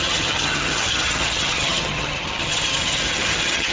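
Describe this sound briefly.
Irregular metallic clicking and clinking of small metal parts and a hand tool being worked by hand under a bus, over a steady low hum.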